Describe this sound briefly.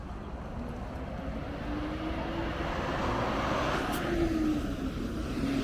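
City street traffic.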